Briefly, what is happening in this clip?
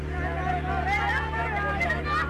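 An engine running with a steady low hum, under several people's overlapping voices.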